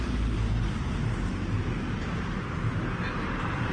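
Road traffic: a low vehicle rumble that fades out about a second in, under a steady rushing noise of passing cars.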